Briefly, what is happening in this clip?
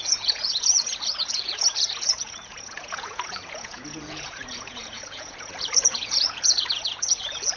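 A small songbird singing in repeated bursts of rapid, high chirps and trills, about eight in all, with a couple of quick rising whistles among them. Underneath runs a steady hiss of trickling water and a thin steady high tone.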